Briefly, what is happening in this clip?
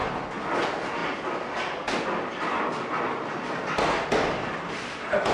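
Gloved strikes landing on a hanging heavy punching bag.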